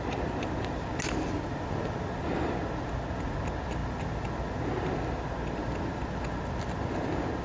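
Haircutting shears snipping through wet hair, with quiet comb strokes between cuts. There is one sharp metallic click of the blades about a second in.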